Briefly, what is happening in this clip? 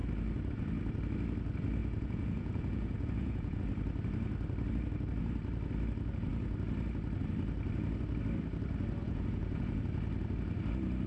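Sportbike engines idling steadily close by.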